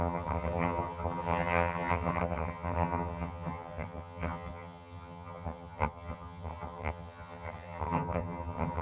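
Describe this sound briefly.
Log flume boat floating along its water trough: water sloshing and rushing around the log, with frequent sharp knocks and wind buffeting the microphone.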